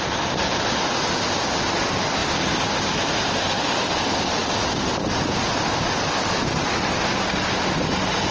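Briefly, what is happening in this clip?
Lake waves breaking and washing over shoreline rocks.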